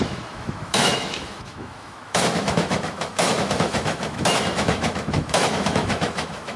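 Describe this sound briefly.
Baseball bat striking a Glasdon C-Thru 180 Trio recycling bin over and over in a durability test.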